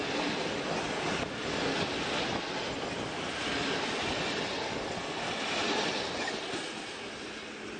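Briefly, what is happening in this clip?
A CFR passenger train of red coaches passing close by, its wheels clattering rhythmically over the rail joints.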